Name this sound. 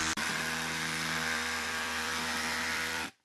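power tool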